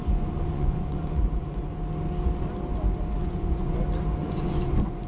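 Airbus A320 cabin noise while the airliner rolls on the ground after landing: a steady low rumble from the wheels and idling engines, with a constant hum.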